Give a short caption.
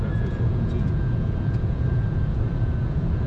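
Boeing 747-400 freighter flight deck noise on final approach: a steady, even rush of airflow and engine noise, with a thin high whine that slowly wavers up and down in pitch.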